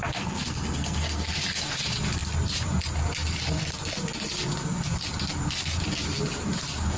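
Broth with chicken balls simmering in a stainless steel pot: irregular small pops and crackles of bubbling liquid over a low steady rumble.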